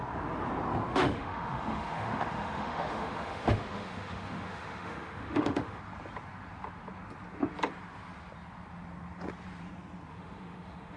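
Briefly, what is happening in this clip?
Ford F-150 steel hood being lowered and handled, with several separate knocks and clunks.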